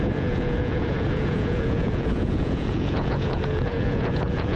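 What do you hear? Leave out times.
300 cc two-stroke motocross bike engine under way on the track.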